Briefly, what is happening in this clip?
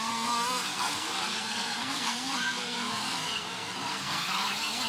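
Several radio-controlled off-road buggies racing, their small engines overlapping in a buzzing whine that keeps rising and falling as they accelerate and brake.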